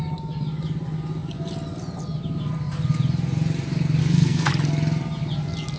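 A steady low engine drone, swelling about three seconds in and easing off near the end, with light splashing of water in a basin and a few faint bird chirps above it.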